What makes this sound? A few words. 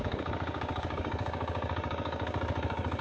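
boat engine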